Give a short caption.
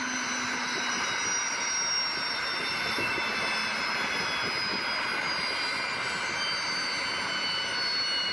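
Pirna GT028 gas turbine spooling down: a whine that falls slowly in pitch over a steady rush of air through the engine.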